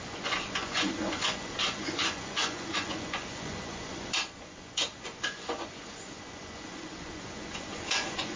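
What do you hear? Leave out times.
Light metallic clicks and knocks of hand tools working on a bicycle crank.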